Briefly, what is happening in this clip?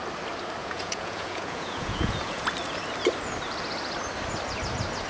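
Shallow river running over gravel, a steady rushing hiss.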